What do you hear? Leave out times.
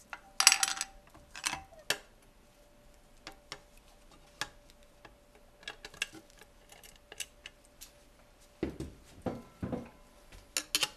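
Scattered light clicks and knocks.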